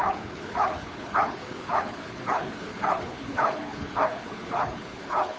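German Shepherd barking in a steady rhythm at a helper in a blind, a little under two barks a second. This is the bark-and-hold of a Schutzhund protection routine.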